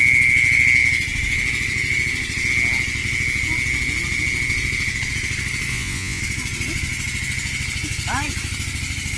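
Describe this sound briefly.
Night chorus in a wet rice field.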